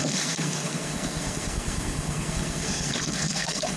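A hand splashing in the water beside a kayak, rinsing off, with a short burst at the start; then a brief patch of crackle and drips as wet hands are rubbed together near the end.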